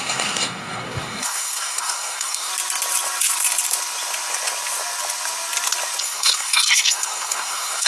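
Bubble wrap and packing tape crackling and crinkling as a parcel is cut open with a knife and unwrapped, with scattered sharp clicks and louder crinkling bursts about six and a half and seven and a half seconds in.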